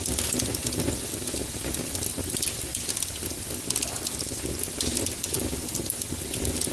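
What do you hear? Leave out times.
Steady low rumbling noise with many scattered sharp crackles and clicks.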